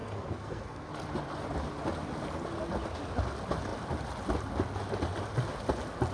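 Pool water splashing as swimmers stroke and kick: a steady wash of water noise with many short, sharp splashes, thickest from about the middle on.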